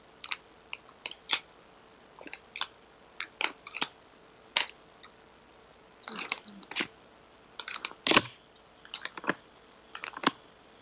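Tarot cards being handled and laid out: irregular light clicks and short rustles, with one sharper snap about eight seconds in, over a faint steady hum.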